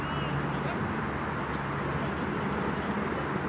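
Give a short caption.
Steady loud outdoor noise over a soccer pitch.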